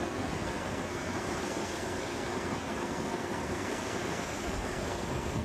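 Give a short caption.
Passenger train cars rolling along the track, heard from beside the moving car: a steady rush of wheel and rail noise mixed with wind, with a few sharp clicks along the way.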